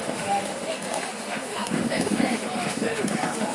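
Overlapping voices of several people talking and calling out at once, with a few brief sharp clicks.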